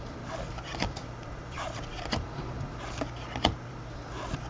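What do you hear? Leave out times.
2021 Topps Series 1 baseball cards being handled and flipped through, with irregular light clicks and rustles, over a steady low hum.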